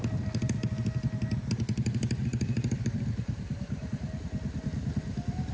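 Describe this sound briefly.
A small motor scooter's engine running at low revs, its fast steady firing pulses heard the whole time.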